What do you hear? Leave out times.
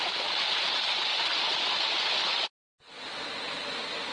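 Shallow rocky stream rushing steadily over stones.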